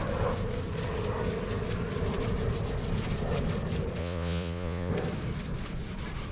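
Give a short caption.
Scrub sponge rubbing back and forth over a box truck's painted metal side panel, wiping off old lettering glue loosened with Easy-Off oven cleaner, over a steady low rumble.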